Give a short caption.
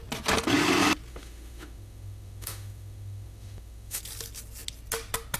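Kitchen food-prep handling noises: scattered sharp clicks, knocks and rustles from cutting raw meat and handling a bowl, packaging and a plastic tub lid.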